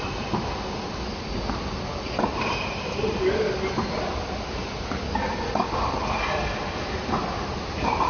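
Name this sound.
tennis ball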